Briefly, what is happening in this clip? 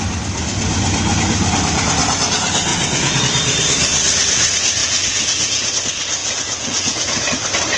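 Diesel locomotive hauling a long passenger train, approaching and passing close by.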